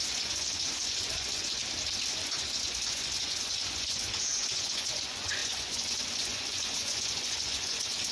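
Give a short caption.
Heavy rain falling steadily: a dense, even hiss full of fine drop hits.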